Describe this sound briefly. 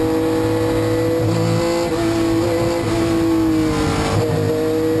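Porsche 911 RSR race car's air-cooled flat-six, heard from inside the cockpit at racing speed, its pitch climbing as it accelerates and dropping back for corners several times.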